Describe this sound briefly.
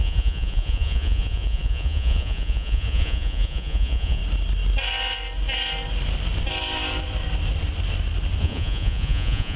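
Kansas City Southern double-stack intermodal freight train rolling past close by, a steady low rumble of wheels on rail.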